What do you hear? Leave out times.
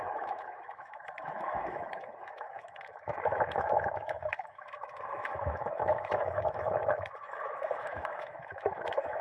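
Muffled underwater sound heard through a camera's dive case: water sloshing and gurgling around the housing.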